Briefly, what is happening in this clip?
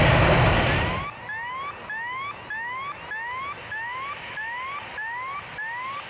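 Boeing 737-900 BBJ's CFM56-7 turbofans running loud at high power for takeoff.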